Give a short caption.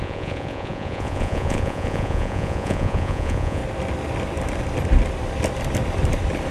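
Steady wind rush over the microphone and tyre noise of a road bike rolling along a paved road.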